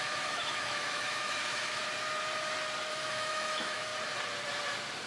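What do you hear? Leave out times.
A steady hiss with a few faint held tones.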